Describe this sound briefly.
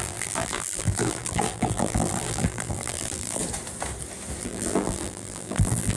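Handling noise from a phone being carried against clothing: fabric rustling and irregular knocks and bumps on the microphone.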